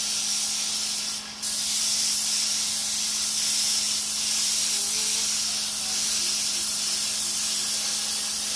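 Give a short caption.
Air spray gun hissing as it sprays clear coat onto a motorcycle frame.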